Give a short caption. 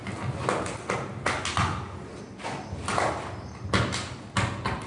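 A hand-held hacksaw blade sawing through an aluminium LED profile to cut it to length: stretches of rough scraping strokes with short pauses and a few clicks and knocks between them.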